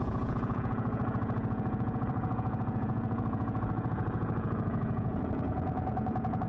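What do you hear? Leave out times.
Twin engines of a fiberglass outrigger boat running steadily at cruising speed while the boat is under way.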